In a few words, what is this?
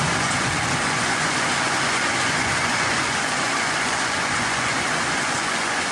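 rain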